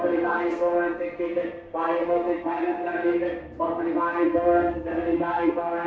Drumshanbo, Co. Leitrim, Ireland - The Sunken Hum Broadcast 75 - The Meditative Sounds of The Drumshanbo Cattle Mart - 16 March 2013
Took a stroll down to the ole' evening cattle mart in Drumshanbo. The auctioneers voice is like a meditative chant or a call to pray. I had never been to the mart before and soon noticed I was the only gal in the building (until the very end when a very well dressed nine year old mini-farmer came in with her dad).
We sat and watched this fella auctioning cattle for about an hour and he didn't stop going once. The whole time he does his chant his leg beats up and down to the rhythm of his voice. Eventually I felt like getting up and doing a little dance. But I constrained myself.
Recorded with a Zoom H4